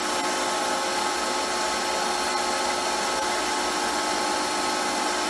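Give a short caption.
Metal lathe running steadily at a slow spindle speed while a single-point boring-bar tool cuts internal threads in a steel end cap; an even mechanical sound with several steady tones.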